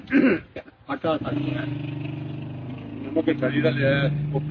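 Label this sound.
vehicle engine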